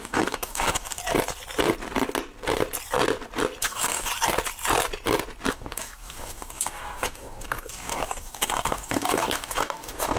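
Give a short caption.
Hard ice cubes being bitten and chewed close to a lapel microphone: continuous loud, irregular crunching and cracking.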